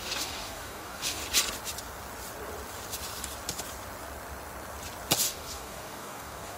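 Pages of a hardcover comic book being turned and handled: a few brief paper rustles and light taps over a quiet background, the sharpest one nearly five and a half seconds in.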